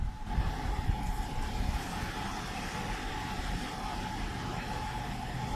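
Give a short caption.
Steady outdoor background noise with a constant faint hum.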